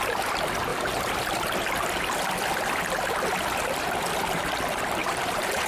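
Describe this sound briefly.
Continuous flowing, trickling water ambience, a steady rushing hiss with fine crackle and little low end.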